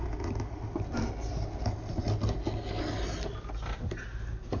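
Scissors working at the sealed seam of a cardboard shipping box, the blades scraping and rubbing on the cardboard with scattered sharp clicks.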